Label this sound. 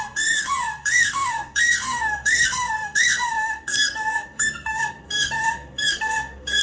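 squeak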